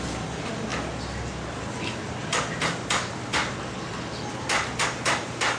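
Sharp knocks from a metal pole stand being put together by hand: one near the start, then four at about three a second about two and a half seconds in, and four more near the end.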